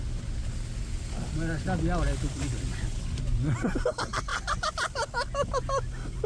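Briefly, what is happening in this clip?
Car running, heard from inside the cabin as a steady low rumble.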